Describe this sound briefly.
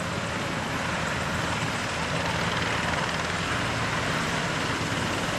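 A large group of military helicopters hover-taxiing low in formation, with blue Enstrom TH-480B trainers in front: a steady, unbroken blend of rotor thrum and turbine engine noise.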